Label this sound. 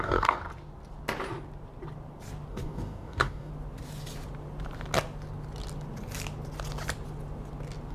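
drill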